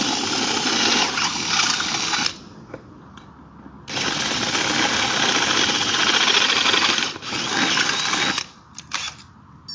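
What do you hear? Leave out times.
Cordless drill boring into black aluminium door profile in repeated bursts: a few short runs.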